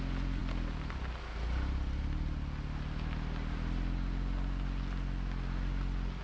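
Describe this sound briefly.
4x4 SUV engine running as it drives a rough dirt trail.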